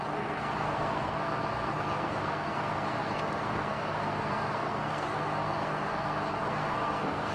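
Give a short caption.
Fire engine running steadily beside the hose lines, a continuous engine drone.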